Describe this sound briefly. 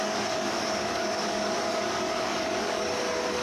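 Bullard Cutmaster 42 vertical turret lathe running, its big chuck table spinning: a steady mechanical whir with a constant gear whine.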